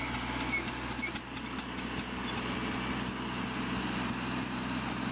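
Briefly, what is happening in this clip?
About 1915 Robb 10 x 10 horizontal steam engine run on compressed air from a compressor.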